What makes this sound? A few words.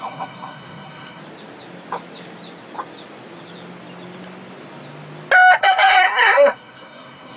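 rooster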